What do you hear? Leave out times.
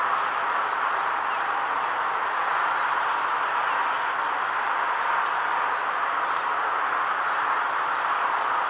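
Steady, even rushing noise with no distinct events: the background din of a steelworks heard from a distance.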